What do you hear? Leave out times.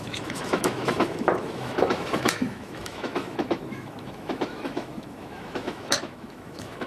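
Cutlery and dishes clinking at a meal: irregular small clicks and taps of spoons on plates.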